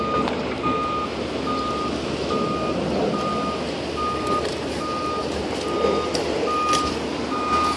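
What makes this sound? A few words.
reversing alarm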